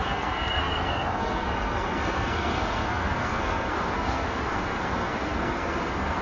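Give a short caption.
Steady road traffic noise from a busy city intersection: a constant rumble of car engines and tyres with no single vehicle standing out.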